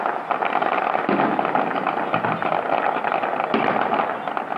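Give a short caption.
Fireworks display.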